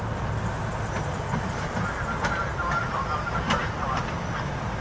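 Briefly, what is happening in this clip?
SEPTA Silverliner electric multiple-unit train approaching: a steady low hum that slowly grows louder.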